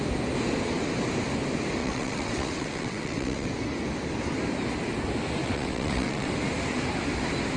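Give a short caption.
Ocean surf washing onto the beach in a steady rush, with wind buffeting the microphone.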